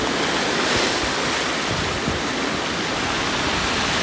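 Ocean surf breaking and washing over rocks, a steady rush.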